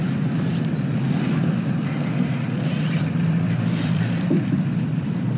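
Steady low rumble of city street traffic, a continuous hum with no clear breaks.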